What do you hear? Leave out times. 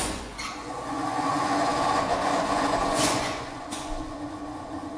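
Two-speed lift traction machine (ZREMB winch with a Celma squirrel-cage motor) switched on with a contactor clack and running with a steady hum and whine.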